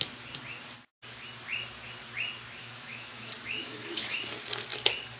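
Steady, high chirping, about three chirps a second, under crisp clicks and crunches from a knife cutting through watermelon on a wooden board and then bites into the watermelon. The audio drops out briefly about a second in.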